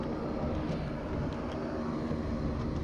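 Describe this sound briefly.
Steady machinery drone with a low hum from the apron beside a parked Boeing 777, with a few faint light taps.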